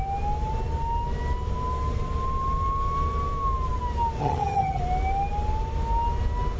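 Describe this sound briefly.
Ambulance siren heard from inside the cab, wailing.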